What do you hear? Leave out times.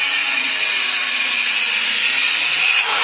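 Handheld electric circular-blade cutter grinding into a brick wall: a loud, steady whine mixed with the rasp of the blade in the brick.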